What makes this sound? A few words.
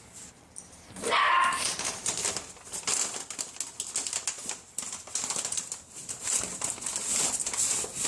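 shopping bag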